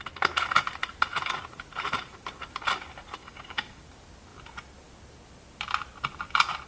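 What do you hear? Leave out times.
Runs of small, quick clicks and ticks: a hex key working the screws of a PortaPack board and fingers handling its aluminum case.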